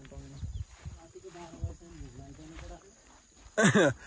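People talking indistinctly while walking. Just before the end, a sudden loud burst with a steeply falling pitch cuts in, the loudest sound here.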